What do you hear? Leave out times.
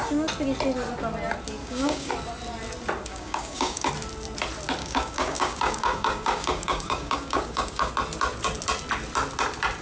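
Okonomiyaki batter of shredded cabbage being mixed in a metal bowl.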